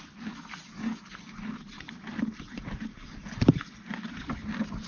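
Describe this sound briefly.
A horse eating feed from a wooden trough, chewing with a steady rhythmic crunching. A few sharp knocks stand out.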